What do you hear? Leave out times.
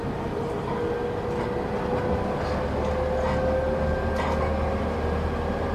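Inside a JR 209 series 2200-subseries electric train car running between stations: steady wheel-and-rail running noise with a thin whine that rises slowly in pitch.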